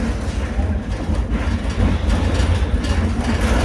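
Running noise heard inside the passenger saloon of a Vario LF.E low-floor tram in motion: a steady low rumble as it travels along the track.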